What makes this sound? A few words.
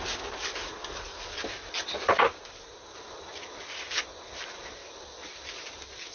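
handling noise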